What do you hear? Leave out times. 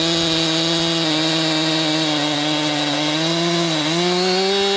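Stihl MS 261 C two-stroke chainsaw revving up and cutting across a black walnut slab at full throttle, its pitch dipping again and again as the chain bites into the wood.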